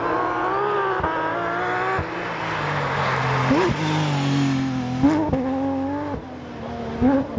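Porsche 911 GT3 RS rally car's flat-six engine accelerating hard through two upshifts as it approaches. It then passes with sharp, quick rises in revs and fades as it draws away.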